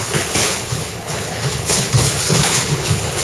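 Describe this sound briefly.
Boxing footwork shuffling and stepping on the ring canvas, with light taps of padded boxing gloves during light-contact sparring: an irregular clatter of scuffs and knocks.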